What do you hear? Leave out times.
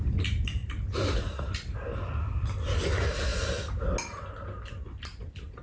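Metal spoons and chopsticks clinking and scraping against soup bowls during a meal, with bouts of slurping of hot soup.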